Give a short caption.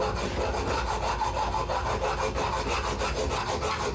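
Hand-held hacksaw blade sawing across a steel threaded rod in quick back-and-forth strokes.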